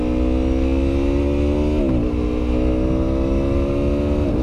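2017 Aprilia Tuono Factory's V4 engine pulling under acceleration, its pitch climbing steadily, with two quick upshifts, one about two seconds in and one near the end, each dropping the pitch for a moment. A low wind rumble runs underneath.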